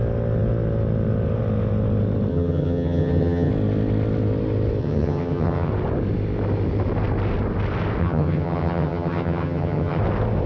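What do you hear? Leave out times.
Several small-displacement mini bike and scooter engines running together. Their pitch rises and falls gently as the riders ease on and off the throttle.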